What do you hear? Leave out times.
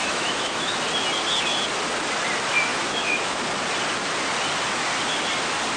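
Muddy floodwater pouring through the open sluice gates of a masonry dam and churning downstream: a steady rush of falling water.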